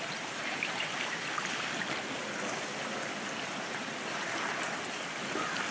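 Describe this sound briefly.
River water running steadily past the bank, carrying a mass of broken ice floes, with small scattered clicks of drifting ice chunks knocking together.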